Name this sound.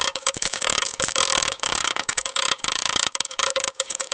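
scraping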